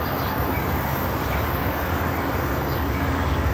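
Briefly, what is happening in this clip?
Amtrak train with two GE P42DC diesel locomotives approaching. A steady low engine rumble grows slowly louder.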